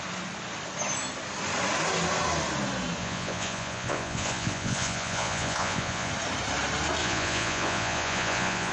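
Engine of a Kia light truck loaded with stones running as it moves and turns into position, its pitch rising and falling about one and a half seconds in.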